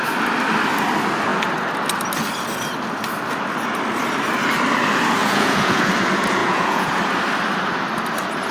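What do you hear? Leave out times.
Garbage truck's diesel engine pulling away and driving off.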